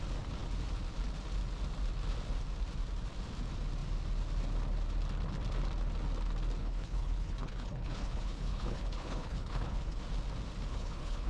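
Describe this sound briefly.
2013 Toyota Fortuner's 3.0 L D4D four-cylinder turbodiesel running on the move, a steady low rumble mixed with the hiss of rain and tyres on the wet road.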